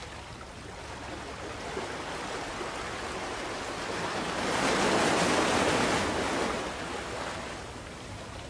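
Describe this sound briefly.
Ocean waves breaking on a beach.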